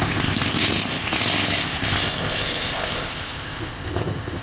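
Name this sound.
vehicle engine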